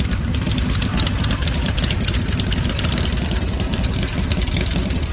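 A car engine idling, a loud, steady low rumble.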